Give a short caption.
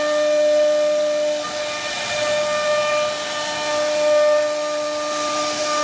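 CNC router spindle whining at a steady high pitch while its bit carves a wooden door panel, with the hiss of the bit cutting through the wood.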